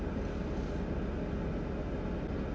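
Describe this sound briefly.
A vehicle engine idling, heard from inside its cab as a steady low drone with a constant hum, and a few faint ticks here and there.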